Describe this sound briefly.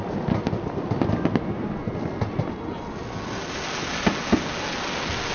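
Fireworks going off: repeated bangs and crackles.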